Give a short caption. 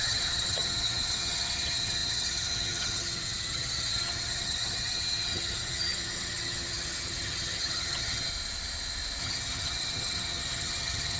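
Align T-REX 450 PRO electric RC helicopter with a flybar rotor head, hovering.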